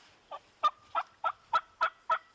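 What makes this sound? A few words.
turkey call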